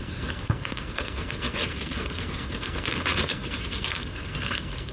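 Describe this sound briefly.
Blade cutting into the rind and flesh of a whole jackfruit: scattered small crunches and clicks.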